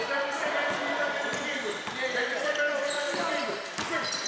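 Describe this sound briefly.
Basketball game play in a gym: a ball bouncing on the court and sneakers squeaking in short, high chirps as players cut and run.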